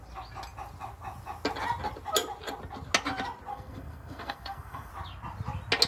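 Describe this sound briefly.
Hens clucking on and off.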